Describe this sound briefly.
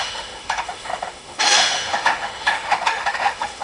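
Metallic clanks and rattles from iron weight plates on a loaded barbell as it rides through squat reps.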